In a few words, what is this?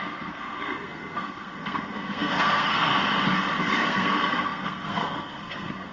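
ice skates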